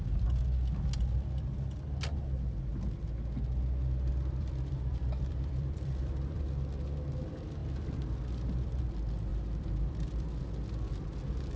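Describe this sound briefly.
Small 2005 Toyota hatchback heard from inside the cabin while driving: engine and road noise.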